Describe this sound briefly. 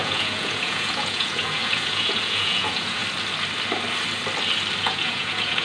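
Sliced garlic sizzling steadily as it fries lightly in hot oil in a nonstick pan, stirred with a spatula that gives small scraping ticks against the pan.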